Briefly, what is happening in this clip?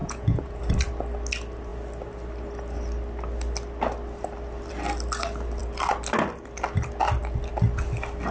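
Close-up eating sounds: chewing and biting roast chicken off the bone, with irregular clicks and knocks of fingers and chicken against a plate. A faint steady hum runs underneath.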